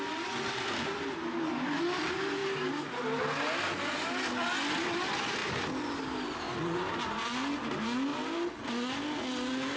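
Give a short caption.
Drift cars sliding sideways: engines revving up and down as the throttle is worked, over the screech and hiss of spinning tyres.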